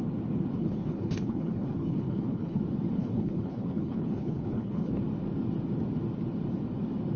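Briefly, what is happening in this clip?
Steady rumble inside the cabin of an Airbus A330 in flight: jet engine and airflow noise, even and unchanging.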